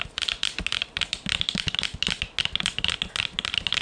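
Long acrylic nails tapping and scratching over a wooden house-shaped advent calendar and its wooden number tags, a quick, uneven run of small clicks, several a second.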